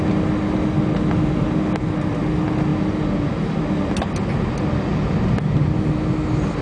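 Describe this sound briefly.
Airbus A320 cabin noise on the landing rollout: a steady roar of engines and wheels heard from inside the cabin as the airliner slows on the runway, with a low hum underneath.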